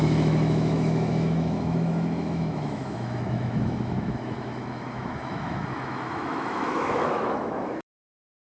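A motor vehicle's engine running with a steady hum that steps down in pitch about two and a half seconds in, over a wide rushing noise. The sound cuts out abruptly for about a second near the end, then resumes.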